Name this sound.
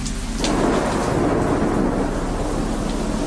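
thunderstorm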